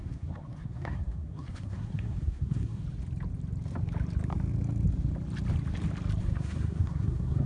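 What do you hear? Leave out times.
Water sloshing and splashing in short irregular bursts as a hooped funnel trap net is hauled up out of shallow lake water and handled against the side of a small boat, over a steady low rumble.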